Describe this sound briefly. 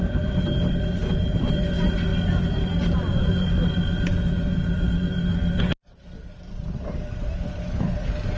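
A fishing boat's engine running steadily, with voices in the background.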